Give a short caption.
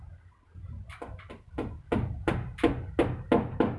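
Hammer striking a dynabolt (expansion anchor bolt) into a drilled hole in a masonry wall.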